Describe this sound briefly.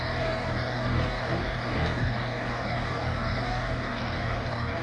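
Truck-mounted borewell drilling rig running steadily, a continuous engine drone with a steady whine on top.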